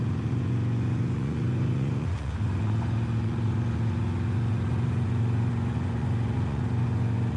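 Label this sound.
motorcycle engine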